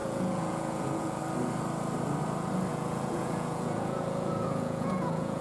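Riding lawn mower's engine running steadily.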